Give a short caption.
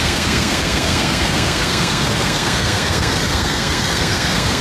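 Water from a dam's opened emergency spillway gates gushing out in a huge jet: a steady, unbroken rush of water.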